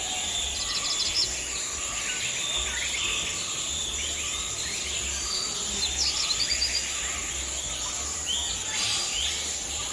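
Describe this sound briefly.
Many birds chirping and trilling over a steady, high insect drone, with a low rumble underneath: a natural outdoor soundscape.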